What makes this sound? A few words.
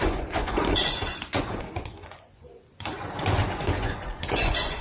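toy car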